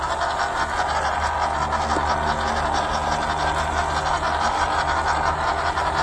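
1/16-scale WPL C24 RC crawler's small electric motor and gearbox whirring steadily as it crawls over rock and gravel. A faint whine joins about one and a half seconds in.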